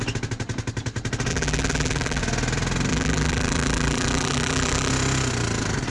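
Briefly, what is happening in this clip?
ATV engine running as the four-wheeler is ridden. It starts with a rapid, even putter.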